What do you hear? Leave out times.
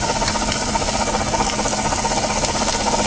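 A few light clicks and knocks.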